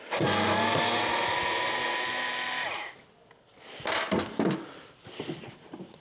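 Small cordless electric screwdriver running for about two and a half seconds, spinning up at the start, as it backs out a screw from a motorcycle trunk panel. It is followed by a few sharp clicks and knocks.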